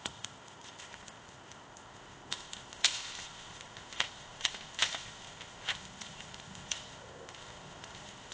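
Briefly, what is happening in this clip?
Scattered sharp cracks and snaps of dry sticks and wood being handled, about a dozen at irregular intervals.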